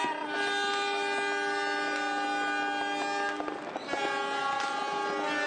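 Diesel locomotive horns sounding together in a long, loud, sustained chord, the S35 horn signal blown by several locomotives at once. The chord breaks off briefly about three and a half seconds in and starts again, with sharp firework bangs popping over it.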